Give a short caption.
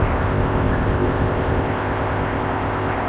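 Steady outdoor city ambience: a low rumble of distant traffic with no distinct events.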